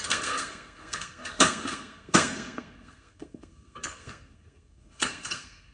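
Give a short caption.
Metal-framed flat weight bench being dragged and set into place on a rubber gym floor: scraping.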